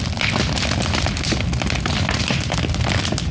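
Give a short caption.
Wooden bonfire of broken planks burning and crackling, a dense, irregular run of snaps and pops.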